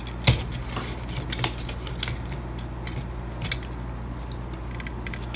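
Hard plastic parts of a Transformers Siege Megatron action figure clicking and knocking as it is handled and transformed: irregular sharp clicks, the loudest about half a second in, over a faint steady low hum.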